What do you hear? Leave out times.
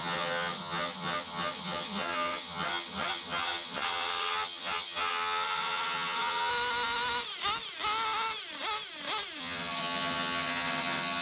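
Serpent Vector NT's .21 nitro engine running with the car up on a stand and its wheels spinning free, revved up and back down over and over, the pitch climbing through each rev.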